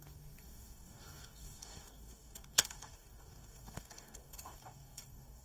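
Baitcasting rod and reel being handled in a small boat while flipping: one sharp, loud click a little before the middle, with a few quieter knocks around it. Short bird chirps come about a second in, over a low steady rumble.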